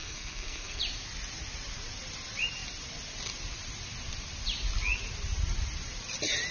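Outdoor rural ambience: a steady, evenly pulsing high insect trill with a few short bird chirps over it. A sharp click comes near the end.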